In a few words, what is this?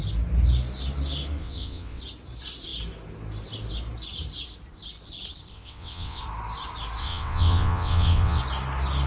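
chirping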